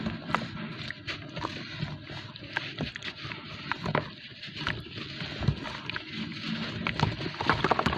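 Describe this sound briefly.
Yellow sand blocks crumbled by hand into water in a plastic tub, with the wet sand squeezed and kneaded: a continuous crackling and sloshing full of small clicks.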